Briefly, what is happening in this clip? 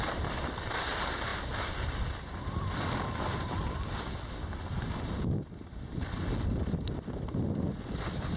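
Wind buffeting the microphone and skis hissing and scraping over packed snow while skiing downhill.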